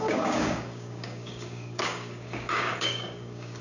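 Plastic baby walker being pushed over a tile floor, its frame and tray clattering: a loud rush of rattling noise in the first second, then separate sharp knocks about two and three seconds in.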